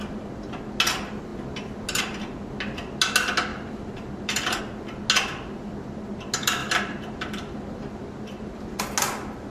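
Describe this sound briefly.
A wrench working the bolts of a DP transmitter's steel pipe-mount bracket: irregular metallic clinks and short scrapes, about fifteen in all, some in quick pairs. A steady low hum runs underneath.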